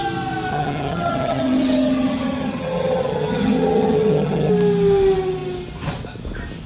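Nankai 1000 series electric train's inverter and traction motors whining in several tones that fall steadily in pitch as the train brakes into a station. The whine fades out about five and a half seconds in.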